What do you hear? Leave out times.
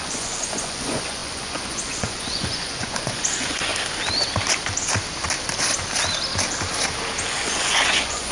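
A horse moving about and feeding.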